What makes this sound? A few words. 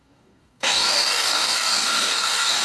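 circular saw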